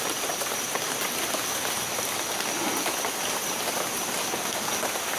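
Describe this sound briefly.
Rain falling on rainforest leaves: a steady patter of many small drop taps, with a thin steady high-pitched tone above it.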